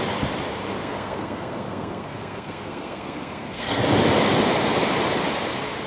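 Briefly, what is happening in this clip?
Small waves breaking and washing up the sand at the water's edge, coming in several surges of rushing water.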